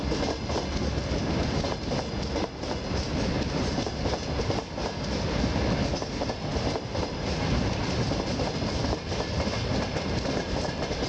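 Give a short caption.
Long freight train of flat wagons rolling past on the track below: a continuous, steady rumble and clatter of wheels on the rails.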